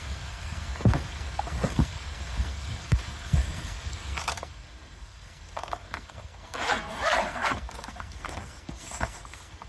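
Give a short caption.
A folding solar panel's fabric case being handled and opened: fabric rustling and zipping.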